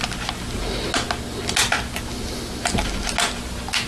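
Lens dials of an American Optical 11320 minus-cylinder phoropter being turned by hand, clicking into their detent stops: about a dozen sharp, irregular clicks, some in quick pairs.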